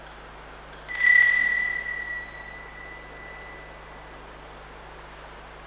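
A small handbell struck once, about a second in: a clear metallic ring that fades away over about two seconds.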